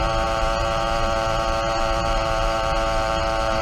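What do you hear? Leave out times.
YD100 two-stroke motorized-bicycle engine running at a steady cruising speed, a constant high buzz that holds nearly one pitch throughout.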